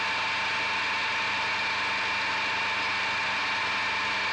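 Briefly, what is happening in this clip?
Metal lathe running steadily with a steel shaft spinning between centres, its motor and gearing giving a constant whine.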